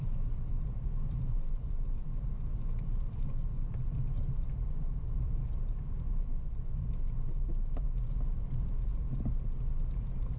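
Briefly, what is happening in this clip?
Toyota FJ Cruiser driving slowly over a rough dirt trail, heard from inside the cab: a steady low rumble of engine and tyres on uneven ground.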